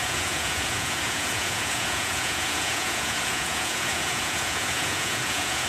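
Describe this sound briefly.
Steady rain falling on banana leaves, an even hiss.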